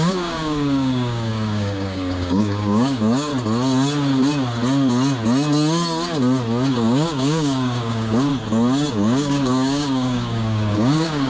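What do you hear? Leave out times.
Dirt bike engine being ridden hard.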